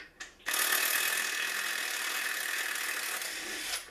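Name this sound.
power tool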